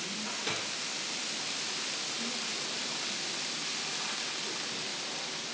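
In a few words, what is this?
hiss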